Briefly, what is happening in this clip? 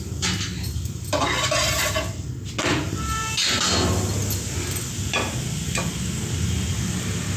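Oiled spinach paratha sizzling on a hot tawa.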